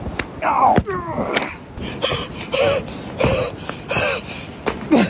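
Sneakers stepping on a bull kelp stalk and walking across wet sand. Squelching steps come about every half second, with short squeaks and a few sharp clicks.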